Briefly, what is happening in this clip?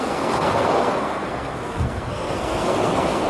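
Sea waves breaking and washing in on the shore.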